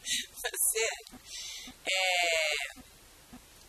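Soft, indistinct voice sounds close to a microphone: a few quiet murmured syllables, then one drawn-out voiced sound lasting most of a second, about two seconds in.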